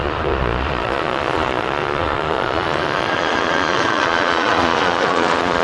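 Boeing 767-300ER twin-engine jet on final approach passing close overhead: steady jet engine noise with a faint rising whine, growing louder about four seconds in.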